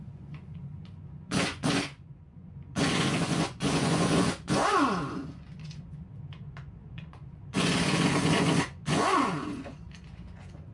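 Cordless power tool run in bursts to back out the front brake caliper's mounting bolts: a couple of short blips, then two longer runs about four seconds apart.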